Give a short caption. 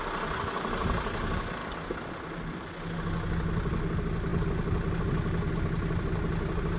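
MAN LE 18.220 fire truck's six-cylinder diesel engine idling steadily.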